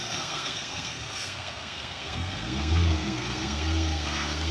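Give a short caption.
Heavy diesel truck engine.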